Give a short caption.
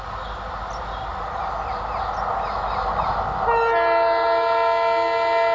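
Diesel locomotive of the WDP4 class approaching with its engine running.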